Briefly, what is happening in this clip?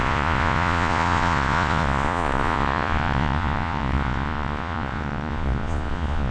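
Street traffic.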